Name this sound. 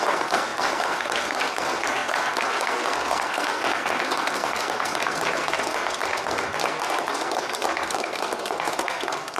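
applause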